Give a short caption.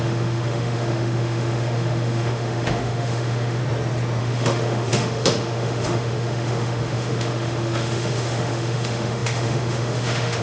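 Kitchen cleanup over a steady low hum.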